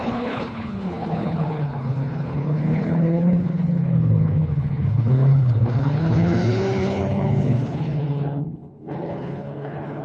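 Racing cars' engines revving hard on a gravel track, the pitch climbing and falling again and again with throttle and gear changes. The sound dips briefly near the end, then picks up again.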